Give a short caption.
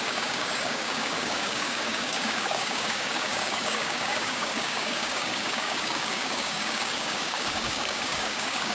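Mountain stream running over granite boulders: a steady rushing of water.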